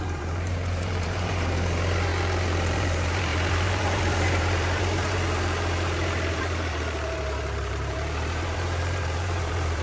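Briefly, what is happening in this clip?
Diesel tractor engine running at a steady speed.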